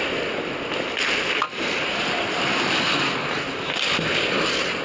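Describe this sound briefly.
Ice hockey skates scraping and gliding on rink ice, with a handful of sharp clacks from sticks and puck.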